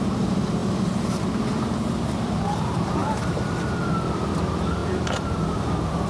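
A steady engine drone runs throughout. From about two seconds in, a distant siren wails over it, rising, falling slowly, then rising again near the end. A few light clicks are heard.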